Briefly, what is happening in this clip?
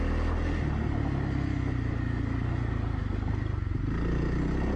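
Kawasaki KLX300R dirt bike's single-cylinder four-stroke engine running under way on a trail, revving up and down.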